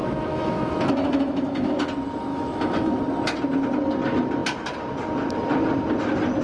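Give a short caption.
B&M steel roller coaster train climbing its chain lift hill: a steady mechanical hum from the lift drive and chain.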